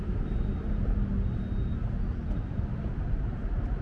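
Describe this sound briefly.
City street traffic.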